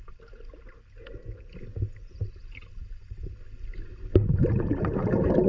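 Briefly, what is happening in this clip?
Underwater sound muffled by a waterproof camera housing: hands digging and rustling in seagrass and sand give scattered clicks and crackles.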